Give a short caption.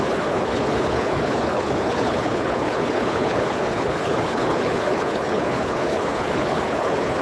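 Shallow mountain river running over and around rocks, a steady rushing and babbling of water.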